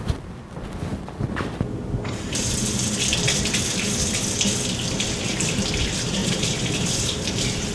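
Kitchen faucet running into a copper sink while hands are rinsed under the stream. The water comes on about two seconds in and then runs steadily as a bright hiss.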